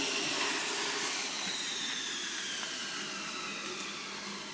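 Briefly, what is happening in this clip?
Power tool from nearby construction work, its motor running with a high whine and hiss that picked up just before.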